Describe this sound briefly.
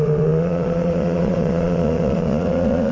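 Four brushless motors (T-motor Velox 2207.5 2550kv) of a 5-inch FPV racing quadcopter spinning Gemfan Hurricane 5143 propellers, heard from its onboard camera. The whine rises and falls constantly with the throttle.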